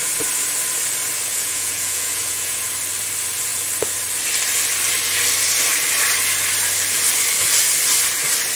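Grated red onion and browned meat sizzling in hot fat in a pot, stirred with a wooden spoon. A sharp knock comes at the start and another about four seconds in, and the sizzle grows louder after the second knock.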